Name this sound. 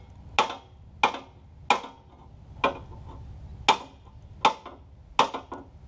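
hammer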